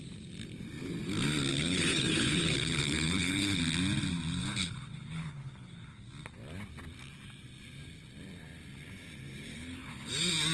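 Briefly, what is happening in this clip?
Motocross bikes racing past on a dirt track, their engines revving up and down with each gear change and throttle blip.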